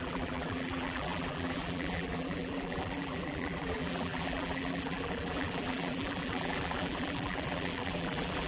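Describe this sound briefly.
Wind rushing over the microphone at riding speed.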